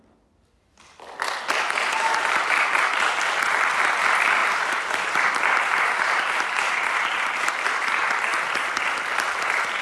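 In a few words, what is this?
applause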